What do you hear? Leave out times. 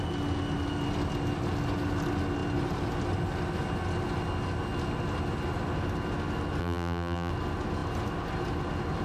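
EMD SD40-2 diesel locomotive's 16-cylinder two-stroke engine running as the train moves, with wind and rail noise.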